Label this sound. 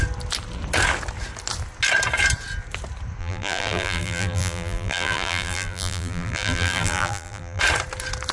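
digging tool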